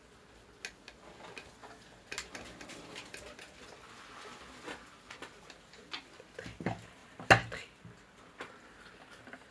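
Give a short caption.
Scattered clicks and creaks of a screwdriver driving the last screw into the plastic base of an electric citrus juicer, with the plastic housing being handled.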